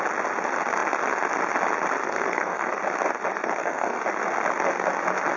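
Heavy rain falling steadily, a dense patter of drops on surfaces close by.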